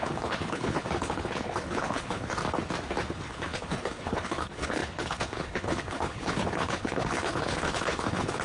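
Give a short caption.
Rain falling on the fabric of a clear tent, heard from inside: a dense, irregular patter of drop ticks with no let-up.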